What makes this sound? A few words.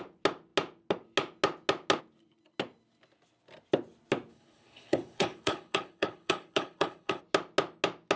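hammering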